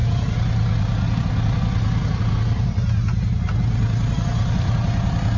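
Side-by-side UTV engine running steadily under load as the lifted machine crawls through deep mud, a constant low drone.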